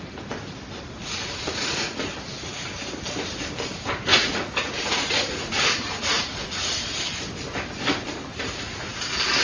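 Scissors cutting through coloured paper: faint, irregular snips with paper rustling between them.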